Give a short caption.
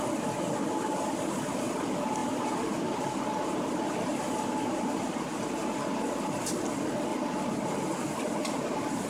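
DB Class 143 electric locomotive running at speed, heard from inside its driver's cab: a steady rolling and running noise with a hum of several steady tones.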